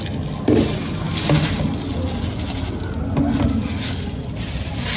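Kitchen-sink handling as soaked sea moss is tipped from a plastic bag into a plastic colander in a stainless steel sink: a sharp knock just under a second in and a softer knock about a second in, then low rustling and shuffling.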